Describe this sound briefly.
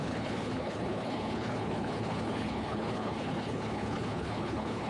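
Cessna 172's piston engine and propeller droning steadily in cruise, heard from inside the cabin with loud, even engine and air noise.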